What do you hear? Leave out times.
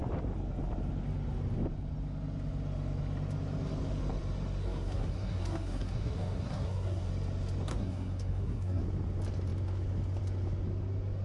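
Kubota U17-3 mini excavator's diesel engine running steadily close up, with the pitch of its drone shifting a little as the boom and arm are moved.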